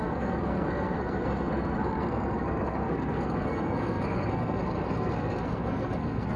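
GEU-20 diesel-electric locomotive's engine running steadily and loud as it hauls a passenger train slowly away from the platform, with the coaches rolling past.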